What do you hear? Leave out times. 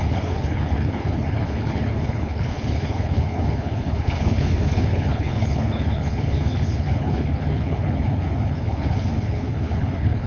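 Tugboat diesel engines running steadily under load as they tow a houseboat, heard as a low drone through wind on the microphone.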